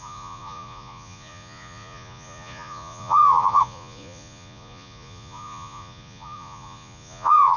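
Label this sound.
zebra dove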